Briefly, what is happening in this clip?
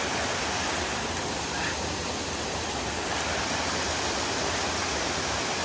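Steady rushing of running water, an even noise that holds at one level throughout.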